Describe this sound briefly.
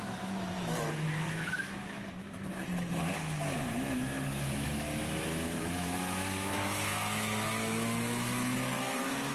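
Trabant P60 rally car's two-stroke two-cylinder engine driven hard, its pitch climbing and dropping again and again as it accelerates and shifts gear.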